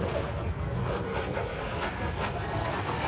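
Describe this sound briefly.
Formation of fighter jets flying past: a loud, steady jet-engine roar.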